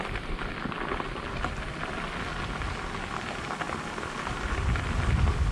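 Bicycle tyres rolling over a gravel track, a steady crunch and crackle of small stones, with wind rumbling on the microphone that grows stronger about four and a half seconds in.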